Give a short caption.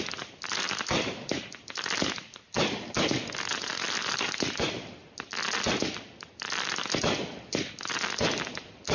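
Consumer aerial firework cakes going off. First the Breaker Megabanger cake fires a rapid string of loud reports and crackling.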